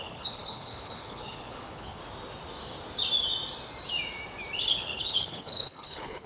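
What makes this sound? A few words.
footsteps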